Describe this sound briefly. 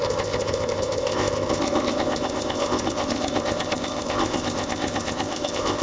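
Singer portable electric sewing machine stitching with a ruffler foot attached: motor hum with a fast, even clatter of the needle and ruffler blade as the fabric is gathered.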